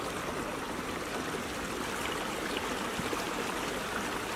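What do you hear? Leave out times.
Water rushing steadily in a field drainage ditch running high.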